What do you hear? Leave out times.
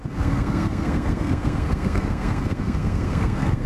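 Kawasaki KLR650 single-cylinder motorcycle riding at road speed, heard from a helmet-mounted camera: steady, loud wind noise on the microphone over the engine.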